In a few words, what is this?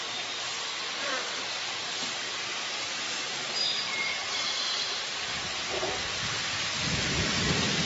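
wind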